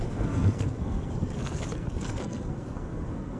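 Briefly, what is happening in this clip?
Steady rush of fast-flowing river water around a wader's legs, with wind buffeting the microphone.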